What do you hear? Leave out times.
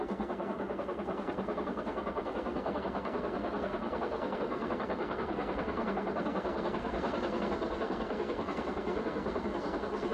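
BR Standard Class 2MT steam locomotive 78018 approaching with its train, working steam. The sound grows steadily louder as it nears.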